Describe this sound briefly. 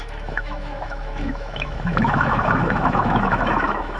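Scuba diver breathing through a regulator, heard underwater: rounds of rushing exhaled bubbles over a steady low hum.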